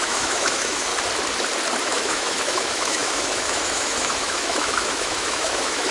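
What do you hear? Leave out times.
Mountain valley stream flowing close by: a steady, even rush of water over the stream bed.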